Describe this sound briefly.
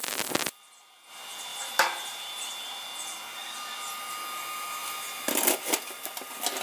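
Stick welding with a mini welding machine: the electrode arc crackling and hissing as the rod burns.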